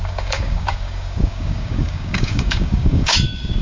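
A few light sharp clicks, then one loud sharp crack about three seconds in, followed by a brief metallic ringing tone.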